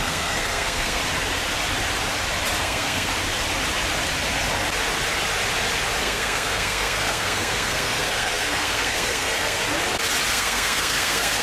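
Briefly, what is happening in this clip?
Steady rushing hiss, like falling water or spray, with no distinct events.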